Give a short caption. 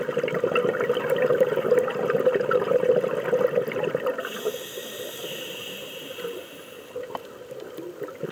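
A scuba diver's breathing through the regulator underwater: a hissing inhale.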